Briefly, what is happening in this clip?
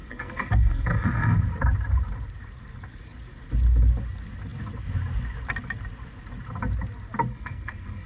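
Sailing yacht under way.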